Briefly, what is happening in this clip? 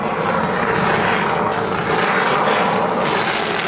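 Aerosol can of expanding foam spraying through its straw nozzle onto a mirror frame.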